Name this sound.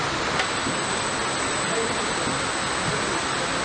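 factory noise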